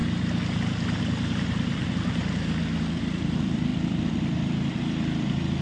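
A small fishing boat's petrol engine running steadily under way.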